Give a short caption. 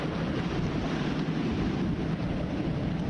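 Sea washing and lapping over a rocky shoreline, with surf breaking farther out, under heavy wind buffeting on the microphone that makes a steady loud rumble.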